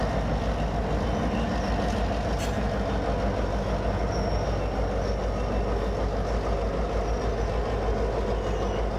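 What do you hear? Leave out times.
A freight train of tank cars rolling past slowly behind EMD road-switcher diesels, with a steady rumble of wheels on rail.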